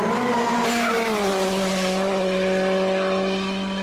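Rally car engine rising in revs and then held high and steady, with tyres skidding on tarmac as the car spins in its own tyre smoke.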